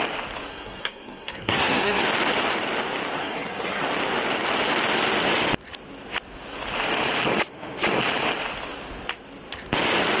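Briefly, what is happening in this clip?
Sky-shot aerial firework bursting overhead.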